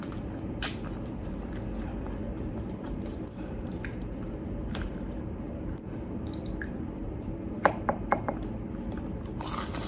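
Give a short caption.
Close-miked eating of crispy fried pork: wet chewing and scattered crunchy bites over a steady low hum.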